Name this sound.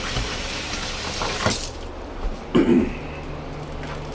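faucet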